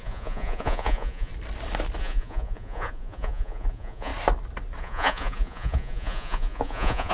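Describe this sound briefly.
Plastic wrapping and card-pack wrappers being torn and crinkled as a box of trading cards is opened, with scattered light taps of cardboard and cards.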